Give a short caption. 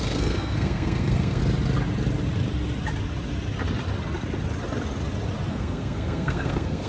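Street traffic: a steady rumble of passing cars and motorbikes.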